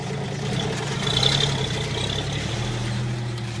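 Toyota FJ40 Land Cruiser's engine running at low speed as it pulls slowly away across grass, a steady low hum that swells slightly about one and a half seconds in.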